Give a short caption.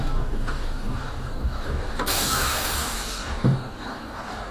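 Trolleybus creeping along at walking pace.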